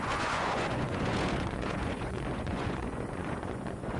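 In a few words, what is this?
traffic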